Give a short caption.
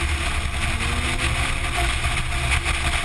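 Porsche 944 Turbo driving at speed on a circuit, heard from a camera low by the front wheel: a steady rush of wind over the microphone and road noise, with the engine running underneath.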